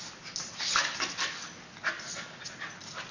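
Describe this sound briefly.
A Boston Terrier puppy and a corgi playing rough: barks, yips and whimpers over scuffles and short clicks.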